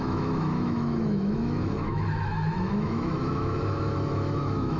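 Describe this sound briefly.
Fox-body Mustang drifting: the engine revs rise and fall again and again as the throttle is worked through the slides, over the steady noise of the rear tyres skidding on the asphalt.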